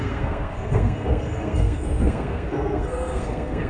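Escalator running while being ridden: a steady low mechanical rumble, with a few louder bumps.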